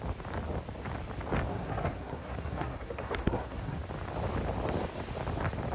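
Gale-force south-easter wind buffeting the microphone in gusts, over heavy storm surf crashing and churning on the rocks and harbour wall.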